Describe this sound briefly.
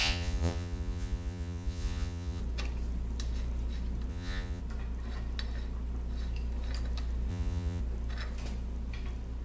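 A screwdriver and loose metal parts clinking against the lathe's change gears: scattered light ticks.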